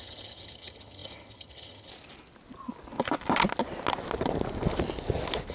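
Dry leaf litter and twigs crunching and rustling as someone moves and steps through the undergrowth, with a cluster of louder sharp cracks about three seconds in.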